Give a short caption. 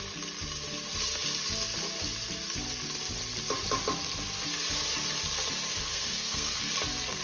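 Chopped onions sizzling in hot olive oil in a stainless steel pot, a steady frying hiss, while a wooden spoon stirs them.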